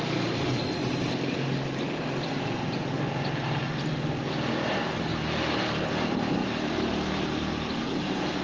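Small motorcycle engine of a Philippine tricycle (motorcycle with sidecar) running on the road below, a steady engine drone.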